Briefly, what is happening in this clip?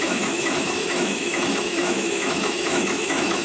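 733PLC/R programmable industrial rope-sewing machine running steadily, stitching the sewn eye into a thick climbing rope with a rapid, even needle rhythm over a constant high hiss.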